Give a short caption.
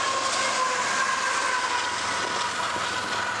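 Freight train hopper cars rolling past with steady clickety-clack of wheels over the rail joints.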